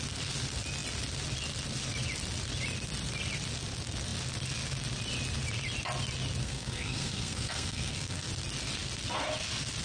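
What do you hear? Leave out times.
Noodles and vegetables sizzling on a Blackstone steel flat-top griddle while being stir-fried, with metal spatulas and tongs clacking and scraping on the cooking surface.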